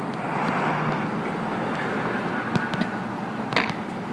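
A car running steadily, a wash of engine and tyre noise that swells about a second in, with a couple of faint clicks later on.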